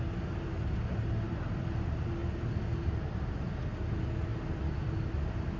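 Steady outdoor street ambience: a low rumble of traffic with a faint hum that comes and goes.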